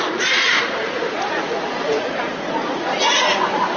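A large group of students in a cheering section shouting together: one loud, wavering group shout about half a second in and another near the end, with lower crowd noise between.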